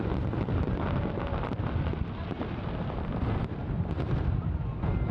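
Aerial fireworks display: many shells bursting and crackling in quick succession, the bangs running together into a continuous rumble.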